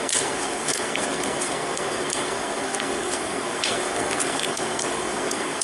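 Plastic clicking and creaking as the white plastic switch housing of a mini desk fan is pried and worked loose by hand: about eight short, sharp clicks at irregular intervals.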